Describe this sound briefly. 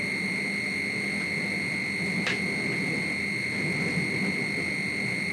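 Crane's high-wind alarm buzzer sounding one steady high-pitched tone, the signal that the wind is above 21 m/s. Beneath it runs a low rumble, with scattered sharp clicks.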